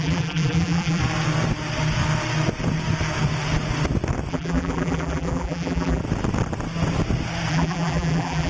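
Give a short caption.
Hexacopter's six brushless motors and propellers buzzing loudly, heard from the camera on board. The pitch rises and falls several times as the throttle changes.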